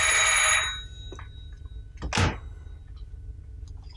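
Electric doorbell ringing for about a second: a rattling ring with steady high tones in it. About two seconds later comes a single short thunk from the door as it is opened.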